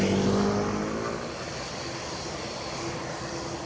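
ATR 72-600 twin-turboprop airliner rolling away on its takeoff run at full power. The propeller drone drops in pitch and fades over the first second or two, leaving a steady hum.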